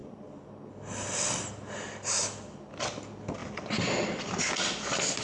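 A paperback picture book being handled close to the microphone: after a quiet second, several short paper rustles and a few light knocks as it is turned around.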